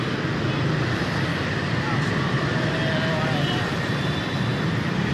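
Steady road noise of riding a motorbike through dense scooter traffic: engines running and wind on the microphone, with no single sound standing out.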